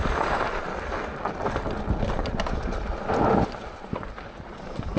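Fat-tyre folding e-bike ridden over a rough dirt track: tyres crunching over stones and the bike rattling and knocking over bumps, a constant jumble of irregular clicks with two louder rushing swells, about half a second and three and a half seconds in.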